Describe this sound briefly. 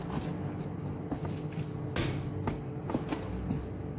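Chef's knife slicing raw chicken breast into strips on plastic sheeting: soft squishy cuts with scattered light taps of the blade.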